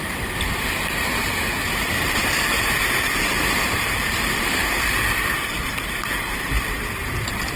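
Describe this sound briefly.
River water rushing and splashing around a whitewater kayak in a rapid.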